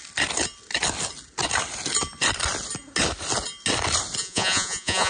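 Small pointed steel trowel scraping and digging into dry, gravelly soil, about three strokes a second at an uneven pace.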